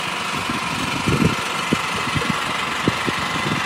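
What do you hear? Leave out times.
Sailboat's engine running steadily at low revs under way, under a steady hiss of wind and water, with irregular soft thumps scattered through it.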